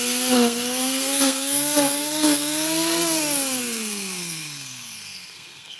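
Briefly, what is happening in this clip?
Walkera V450D03 RC helicopter's electric drivetrain and tail rotor spinning: a mechanical whine that slowly rises in pitch.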